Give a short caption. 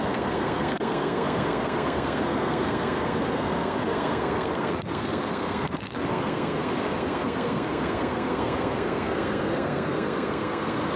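Steady rush of fast river current running over rocks, with a few short clicks now and then.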